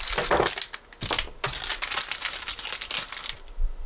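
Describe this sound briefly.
Hands working at a desk.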